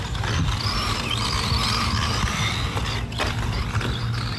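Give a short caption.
Electric motor and gear drive of a Tamiya TT-02 RC car whining as it drives, the pitch rising and falling with throttle.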